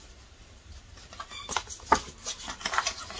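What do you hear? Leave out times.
Cross-stitch chart booklets being handled and shuffled: faint paper rustling and light clicks.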